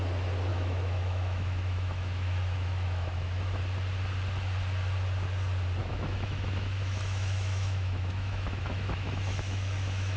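Mori Seiki ZL-25 CNC lathe running, its spindle turning the workpiece with a steady low hum over the hiss of coolant spray. A turning tool feeds into the spinning part in the second half.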